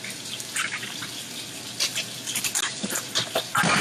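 Small clinks and knocks of metal cookware being handled, then a louder clatter with running water at the kitchen sink near the end.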